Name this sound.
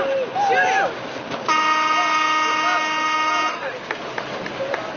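horn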